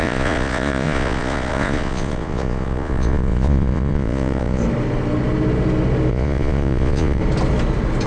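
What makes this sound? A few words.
vehicle engine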